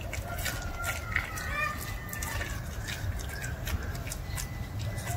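A German shepherd puppy chewing a raw chicken quarter, its teeth working on the bone in irregular crunching clicks.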